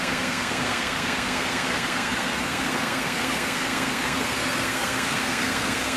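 Steady, even background noise with a faint low hum underneath, unchanging throughout.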